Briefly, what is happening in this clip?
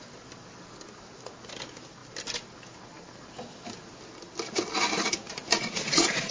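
Two stretches of rapid scratching and pattering, from a bearded dragon chasing a big moth over sand and wood in its terrarium.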